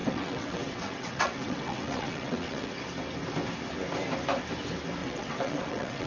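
Steady hiss with a few light clicks and knocks as a small TV and its cables are handled.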